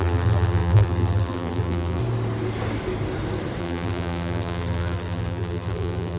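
City street traffic: a steady low engine hum of passing vehicles, with one short knock about a second in.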